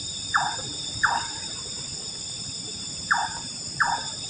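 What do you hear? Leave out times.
Night insect chorus of crickets, a steady high-pitched trilling throughout.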